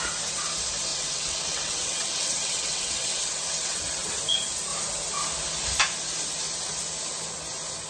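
Butter sizzling in a hot frying pan with a steady hiss while it is stirred, with one sharp tap of the utensil against the pan about five and a half seconds in.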